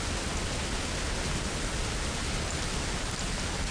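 Steady hiss of the microphone and recording noise floor, with a few faint mouse clicks in the second half and a sharper click at the end.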